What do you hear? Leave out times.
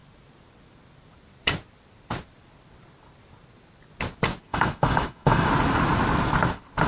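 Tennis ball hit by rackets and bouncing on a hard court.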